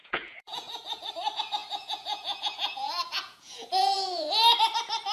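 A baby laughing hard: a run of quick, high-pitched giggles, then longer belly laughs whose pitch rises and falls.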